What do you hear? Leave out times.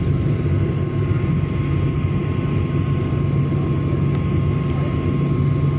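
Jet airliner cabin noise as the plane taxis after landing: the engines run at a steady idle-taxi hum, with a low drone and a thin steady whine over an even rush of air.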